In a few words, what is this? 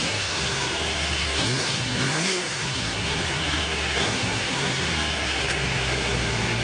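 motorcycle engine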